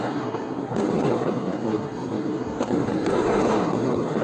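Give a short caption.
Diwali fireworks going off: a string of sharp bangs and pops at irregular intervals.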